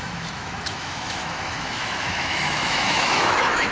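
A car passing along the street, its tyre and engine noise swelling to a peak near the end and then falling away, over steady traffic noise.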